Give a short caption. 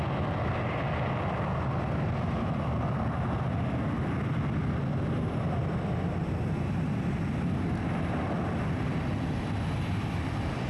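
Boeing 737-800's CFM56-7B jet engines at takeoff thrust during the takeoff roll and liftoff: a loud, steady roar.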